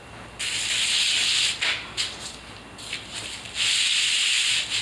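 Glass mosaic tile sheets sliding and rustling on a large sheet of paper as they are laid out, in three bursts of hiss, with one sharp click a little over one and a half seconds in.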